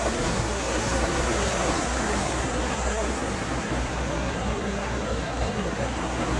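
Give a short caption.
Steady rush of wind and churning sea water from a cruise ship's wake, with a low fluttering rumble underneath.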